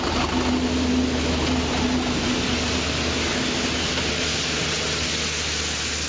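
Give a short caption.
Class 37 diesel locomotives, their English Electric V12 engines working, hauling a train of tank wagons past at close range.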